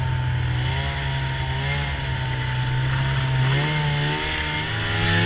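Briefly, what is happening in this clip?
Arctic Cat snowmobile engine running on the move, with the hiss of track and wind.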